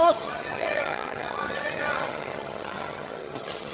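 A man's short, loud shout from ringside at the start, followed by quieter shouted words over the low background of the arena.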